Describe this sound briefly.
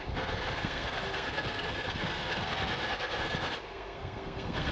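Steel edges of a knife's handle tang being smoothed by abrasion.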